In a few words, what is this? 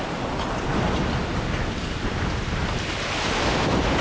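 ocean waves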